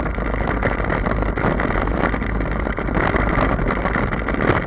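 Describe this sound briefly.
Royal Enfield Himalayan's single-cylinder engine running steadily at cruising speed through an Akrapovic aftermarket exhaust with the dB killer removed, mixed with wind rushing over the microphone.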